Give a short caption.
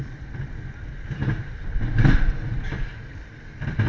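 Wild mouse roller coaster car running along its steel track, with wheels rumbling and clattering and wind buffeting the microphone.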